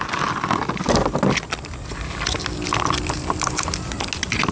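Raw crabs being pulled apart by hand: an irregular scatter of small sharp clicks and cracks of shell, with wet handling noises.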